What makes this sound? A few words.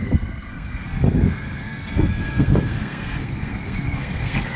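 electric motor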